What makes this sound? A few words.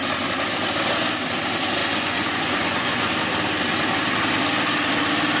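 truck engine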